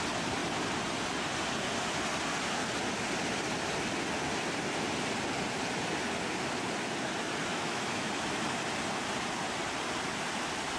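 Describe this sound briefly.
A steady, unbroken rushing noise with no distinct events, and a faint steady hum beneath it.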